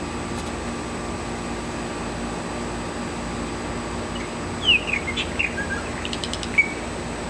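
Male purple martin singing a short burst of quick falling chirps, gurgles and sharp clicks, starting about four and a half seconds in and lasting about two seconds, over a steady background hum. A brief low thump comes near the end.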